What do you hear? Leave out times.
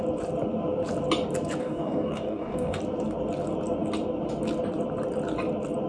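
Chewing and wet mouth sounds of a person eating rice and spicy ribs, with many small sharp clicks scattered through, over a steady low hum.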